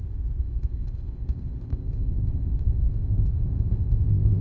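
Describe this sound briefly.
Car cabin road and engine noise while driving.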